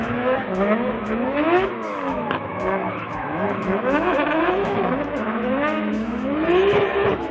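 Two drift cars' engines revving up and down again and again as they slide, their pitch rising and falling about once a second, with tyres skidding on the tarmac.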